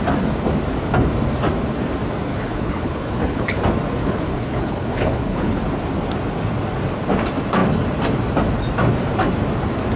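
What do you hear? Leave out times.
Passenger train rolling slowly across a steel trestle viaduct: a steady rumble from the carriage and wheels, broken by irregular sharp clacks and knocks from the wheels on the track.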